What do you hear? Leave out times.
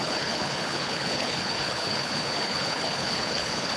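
Steady rush of river water running over a rocky riffle, with a steady high-pitched insect whine above it.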